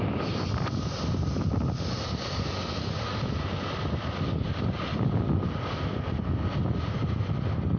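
Wind buffeting the microphone of a moving vehicle, over a steady rumble of road and engine noise.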